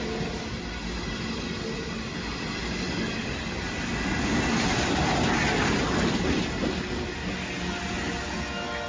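Freight train passing at close range: loaded hopper cars clattering and rumbling over the rail joints, then diesel locomotives going by, the noise swelling about halfway through and easing off again.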